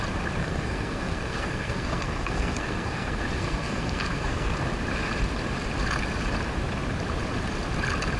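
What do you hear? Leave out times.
Steady rush of river water around an inflatable raft, with occasional short splashes from paddle strokes.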